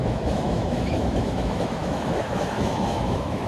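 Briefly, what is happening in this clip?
Diesel freight locomotives passing, five units with a CN C44-9W leading.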